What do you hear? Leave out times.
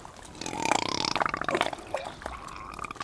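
Water sloshing and gurgling in an ice-fishing hole as a lake trout is hand-landed through it, with scattered knocks and splashes from the fish and the angler's hand.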